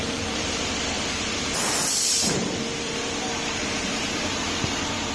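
Steady hiss and hum of a running pneumatic panel machine. About one and a half seconds in comes a short, loud burst of compressed air lasting under a second, typical of the air clamps on the machine's beam being switched.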